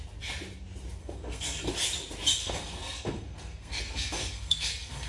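Sparring sounds: boxing gloves landing in quick, irregular thuds, and shoes shuffling and squeaking briefly on the gym floor, over a low steady hum.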